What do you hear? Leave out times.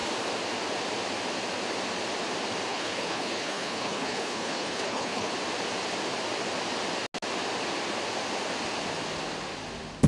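A large waterfall in flood: a steady, loud rush of falling water.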